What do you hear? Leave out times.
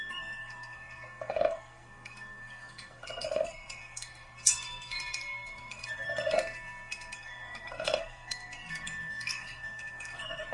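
Hanging metal chimes in a solo percussion performance, several tones ringing and overlapping.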